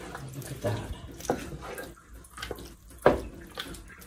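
A wooden spoon stirring a chunky, wet mix of veal, mushrooms and crushed tomatoes in a large non-stick pot: wet squelching and sloshing, with a few knocks of the spoon against the pot, the loudest about three seconds in.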